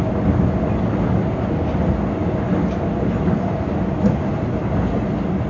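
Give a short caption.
Tokyo Monorail 2000 series train running, heard from inside the car: a steady rumble of its rubber tyres on the guideway with a constant hum.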